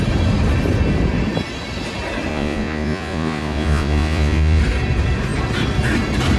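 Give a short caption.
Norfolk Southern freight train rolling past: a steady, heavy rumble with scattered clicks of wheels over the rails.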